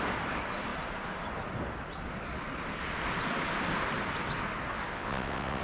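Steady wind rumble on the microphone, with a few faint high ticks scattered through it.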